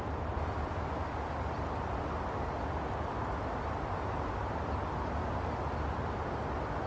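Steady low rumbling outdoor background noise with no distinct events.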